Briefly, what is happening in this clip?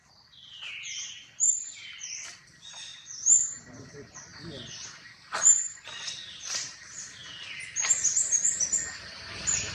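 Small birds chirping throughout, with short high calls in quick clusters and some falling calls.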